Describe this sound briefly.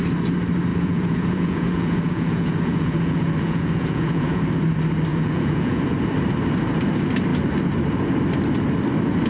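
Cabin noise of a Boeing 737-800 taxiing: a steady rumble and rush from its CFM56 engines at taxi power and the cabin air.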